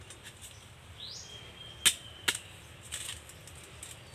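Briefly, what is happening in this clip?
A knife cutting into a nipa palm fruit cluster: a handful of sharp clicks.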